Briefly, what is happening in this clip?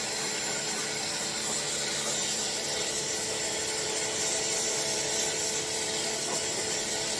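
Ozito 1800W electric pressure washer running steadily, its motor and pump humming under the hiss of the water jet blasting a concrete slab.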